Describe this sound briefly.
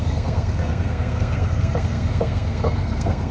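Kubota U55-4 mini excavator's diesel engine running steadily, a continuous low drone.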